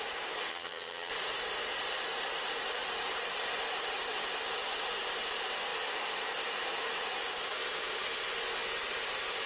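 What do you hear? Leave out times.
Steady rush of air from a blower aimed at a long-sleeved cotton T-shirt, the fabric fluttering in the airflow. The blowing noise stays even throughout.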